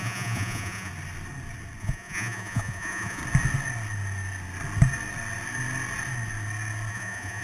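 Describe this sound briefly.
Snowmobile engine running.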